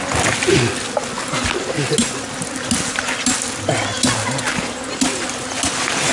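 Flies buzzing around a freshly skinned deer carcass, with sharp clicks now and then, roughly every half second to second.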